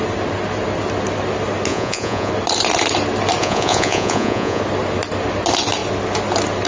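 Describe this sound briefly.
Slate pencils clicking and clattering against one another as they are handled and shifted in a bowl.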